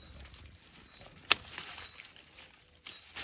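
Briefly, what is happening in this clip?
Grapevine leaves rustling and crinkling as hands push through the vine, with scattered sharp clicks of pruning shears cutting grape bunches.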